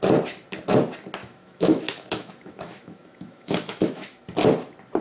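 Chef's knife chopping through celery stalks onto a thin plastic cutting mat on a wooden table: a run of irregular knocks, often two in quick succession, with short pauses between.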